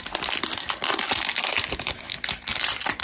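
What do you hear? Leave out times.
Foil wrapper of a Pokémon trading-card booster pack crinkling and tearing as it is opened by hand, with one sharp crackle.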